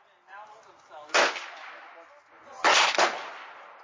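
Gunshots on an outdoor shooting range: one shot about one and a half seconds in, then two more in quick succession about three seconds in, each trailing off.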